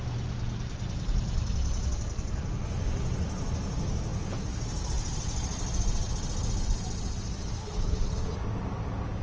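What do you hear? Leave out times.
Antique tractor engine running steadily, a low continuous drone.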